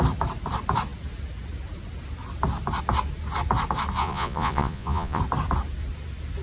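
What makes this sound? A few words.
paintbrush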